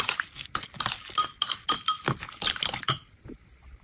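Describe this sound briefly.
Metal spoon stirring a marinade of chopped lemongrass in a ceramic bowl, clinking and scraping against the bowl in quick, irregular taps.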